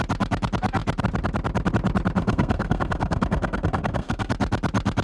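M2 .50 caliber heavy machine gun on an M1 Abrams tank firing a long automatic burst, the shots coming in a fast, even rhythm, with a brief break about four seconds in.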